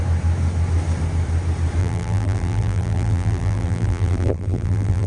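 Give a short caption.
Low, steady drone of a ferry's engines heard on deck, with wind blowing across the microphone.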